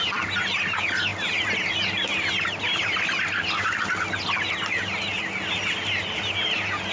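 A large flock of young chickens peeping and chirping without pause, many short, high, falling chirps overlapping.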